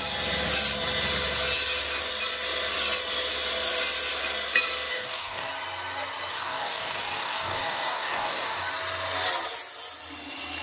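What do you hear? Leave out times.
Abrasive cut-off saw (chop saw) cutting steel tubing. A steady motor whine runs underneath, and a harsh grinding hiss comes in repeated bursts each time the disc bites into the metal.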